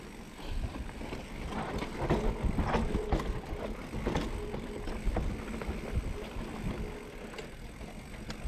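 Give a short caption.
Mountain bike descending a dirt singletrack: wind rushing on the camera's microphone, tyre noise on the dirt, and the bike rattling and knocking over bumps.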